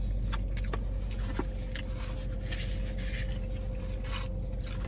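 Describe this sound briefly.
Chewing with scattered clicks and scrapes as a cardboard fast-food box is handled, over a steady low hum with a faint steady tone from the car's cabin.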